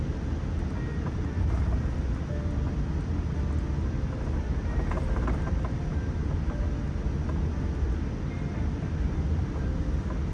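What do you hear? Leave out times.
Steady low rumble of a Boeing 787-9 airliner heard from inside the cabin.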